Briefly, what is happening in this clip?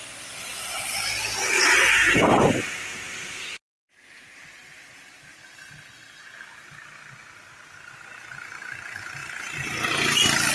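Vehicles driving past one at a time on a wet road, each with engine and tyre noise that swells and fades.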